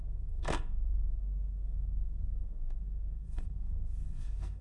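A low, steady rumble runs underneath throughout. A small click comes near the middle, then the handset of a corded desk phone is set down onto its base with a brief clatter near the end.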